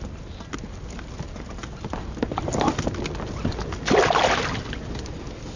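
Water splashing in two short bursts, about two and a half and about four seconds in, among light clicks and knocks, from a just-caught roach being handled at the water. Near the end the sound changes to a steady low hum.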